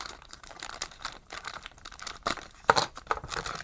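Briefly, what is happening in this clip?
Thin plastic packaging bags crinkling as they are cut and torn open by hand, with a few sharp clicks or snips along the way.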